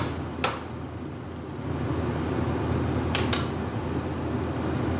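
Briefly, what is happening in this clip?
Metal ladle stirring in a steel wok, with sharp scrapes and knocks against the pan, over the steady sizzle of diced sausage and mixed vegetables frying.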